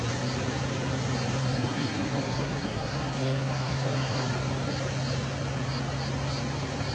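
A boat's engine running at a steady pitch over the broad rush of the tidal bore's breaking wave.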